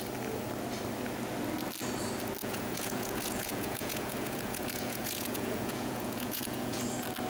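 Hamster gnawing a piece of biscuit: irregular sharp crunching clicks, a few a second, over a steady low hum.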